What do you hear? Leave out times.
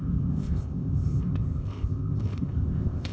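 Inside the cabin of a 1997 Ford Crown Victoria rolling slowly: a steady low rumble from its V8 engine and the tyres on a snowy road, with a few faint clicks.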